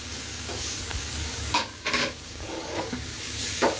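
Jackfruit-seed fritters sizzling steadily in oil in a frying pan, with a few sharp scrapes and knocks of a spatula against the plate and pan about halfway through and again near the end.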